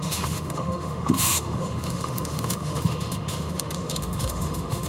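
Handling noise from fingers and a cloth on a Huawei Mate 30 Pro's glass back: scattered light scratches, rubs and small clicks, with a brief wiping hiss about one and a half seconds in, over a steady low hum.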